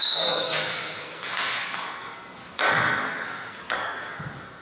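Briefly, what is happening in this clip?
A table tennis ball being struck by paddles and bouncing on the table in several short rallies: quick runs of sharp pings and clicks, broken by pauses between points.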